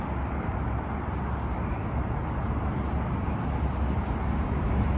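Low, steady rumble of an approaching diesel freight train, still distant, growing slightly louder near the end.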